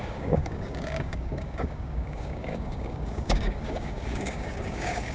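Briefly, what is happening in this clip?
Scattered light clicks and short scrapes over a steady low rumble.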